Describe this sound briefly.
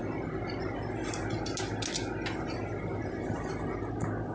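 Laptop touchpad buttons clicking a few times.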